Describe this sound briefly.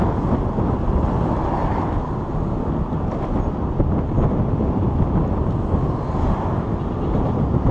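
Steady rumble of street traffic, loud and without a break.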